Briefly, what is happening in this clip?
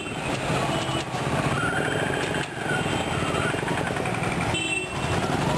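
Street traffic of motorcycles, scooters and auto-rickshaws running past, with short horn honks several times over the steady engine noise.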